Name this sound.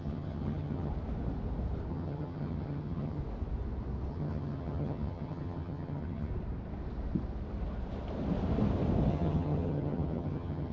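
wind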